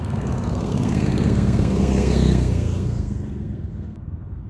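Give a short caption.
A string of motorcycles riding past one after another, among them a Royal Enfield single and a Yamaha R15. Each engine grows louder as it nears.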